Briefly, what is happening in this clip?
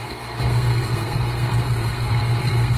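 Stand mixer's motor running steadily with a low hum as the beater mixes sugar and melted butter in a steel bowl.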